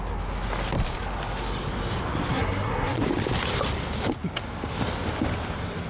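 Plant pots and leaves being shifted about in a car's door opening: a handful of sharp knocks and bumps, scattered and irregular, over a steady low background.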